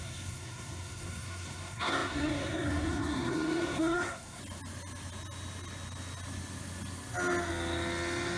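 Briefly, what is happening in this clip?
Tormach PCNC 770 CNC mill running a four-flute carbide end mill at 5,000 RPM through steel at 120 inches a minute, with a steady spindle and cutting hum.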